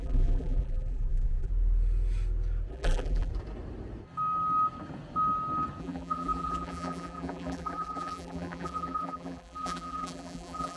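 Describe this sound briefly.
Cat 330 excavator's diesel engine running.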